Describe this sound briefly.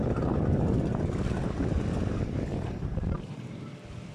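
Wind buffeting the microphone over the wash of sea surf.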